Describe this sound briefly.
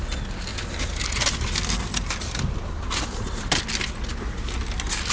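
Steady low rumble of a 1992 Jeep Wrangler Renegade running, heard from inside the cab.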